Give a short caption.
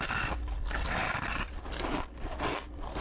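Shaved ice being bitten and chewed close to the microphone.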